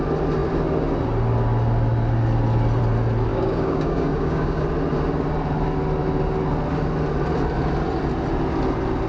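Ursus 3502 tractor's diesel engine running steadily while mowing orchard prunings, its drone swelling for a couple of seconds near the start.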